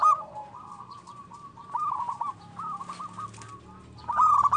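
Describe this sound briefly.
Zebra dove (perkutut) cooing.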